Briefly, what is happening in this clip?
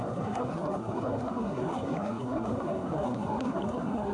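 GE dishwasher running its cycle: a steady rush of water spraying and sloshing inside the tub, with a steady low hum beneath it.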